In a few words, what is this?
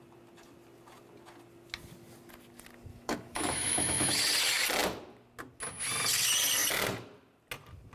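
impact driver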